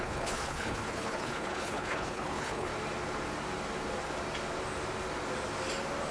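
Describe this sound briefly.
Steady workshop machinery hum: a constant rumble with several steady tones, with a few faint clicks here and there.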